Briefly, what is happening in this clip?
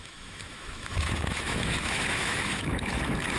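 Whitewater rushing and churning against a kayaker's helmet camera.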